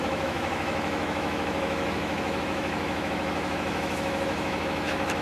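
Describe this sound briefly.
Steady machine hum, engine-like, made of several steady tones that hold at one level throughout, with a few faint clicks now and then.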